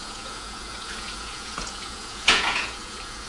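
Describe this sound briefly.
Wooden spoon stirring uncooked pasta, white sauce and water in a stainless steel Instant Pot inner pot: wet sloshing and scraping.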